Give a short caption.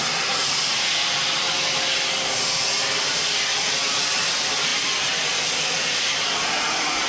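Bosch AdvancedVac 20 wet/dry vacuum cleaner switched on.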